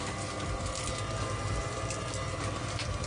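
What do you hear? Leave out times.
Spatula clicking and scraping against a nonstick frying pan and a steel plate as cooked flatbread is lifted out.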